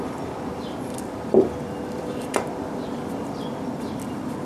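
Two sharp knocks about a second apart, the first much louder, as seasoning containers are put down on a table. Faint short bird chirps sound in the background.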